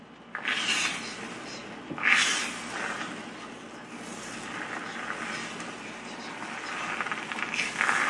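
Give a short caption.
Kitchen cooking noises: a steady faint hiss.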